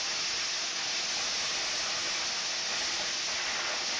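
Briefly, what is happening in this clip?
Two-inlet belt-driven corn sheller running steadily while cobs are fed through it and shelled, giving a loud, even rushing whir with a faint hum underneath.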